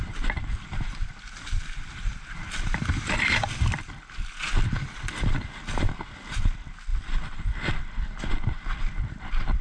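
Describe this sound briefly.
Footsteps and rustling through forest undergrowth, with uneven thumps and knocks as gear and a plastic bucket are handled at an ATV.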